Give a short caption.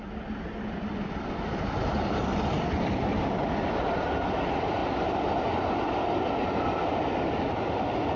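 LMS Jubilee class three-cylinder 4-6-0 steam locomotive 45596 Bahamas running by with its train of coaches, wheels rumbling on the rails.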